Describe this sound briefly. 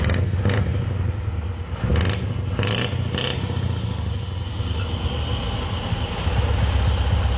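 Scania T580 V8 diesel truck running through a loud straight-through side-pipe exhaust, approaching and pulling up alongside at low speed, growing steadily louder and deeper.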